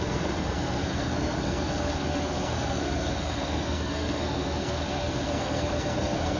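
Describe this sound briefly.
Tractor-driven grain thresher running steadily while threshing: a constant low drone of the engine and spinning threshing drum, with no change in speed.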